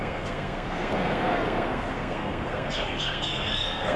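Birds chirping, a quick cluster of calls near the end, over a steady outdoor background hiss.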